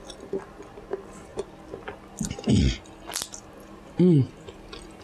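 Close-miked chewing and lip-smacking of someone eating a burrito, with two short falling 'mm' hums in the middle and a brief rustle of the foil-and-paper wrapper near the end.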